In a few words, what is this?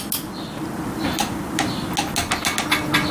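torque wrench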